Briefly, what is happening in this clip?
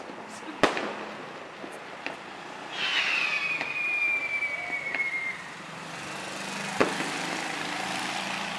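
Fireworks display heard from a distance.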